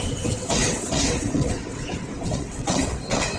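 Passenger coach wheels clacking over rail joints as the train's last coaches roll slowly past: sharp clacks in pairs, one per bogie, a second or so apart, over a steady rolling rumble.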